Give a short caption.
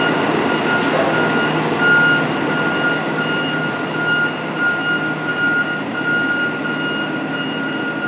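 2018 Blue Bird All-American T3 front-engine school bus reversing.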